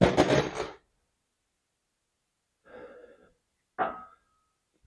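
A short hissing burst, then a faint rustle, and about four seconds in a single metallic clink that rings briefly.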